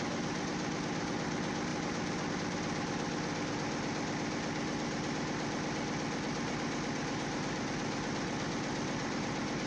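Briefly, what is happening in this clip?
Schiffli embroidery machine running at speed: a steady, dense mechanical clatter from its long row of needles stitching.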